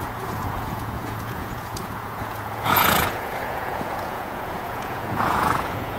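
A horse ridden at a lope on arena sand, its hoofbeats muffled by the footing. Two short, louder horse sounds come about two and a half seconds apart, the first the louder, with a neigh among them.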